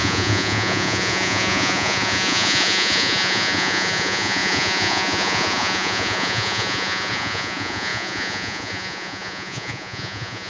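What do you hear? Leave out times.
Traffic on a wet city street.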